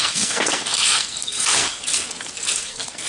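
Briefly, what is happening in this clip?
Rakes and shovels scraping and crunching through gravel in a series of separate strokes.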